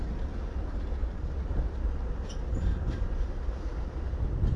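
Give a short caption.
Diesel-electric freight locomotives, a GE unit closest, running with a steady low rumble as the train crawls past at walking pace and nearly stops.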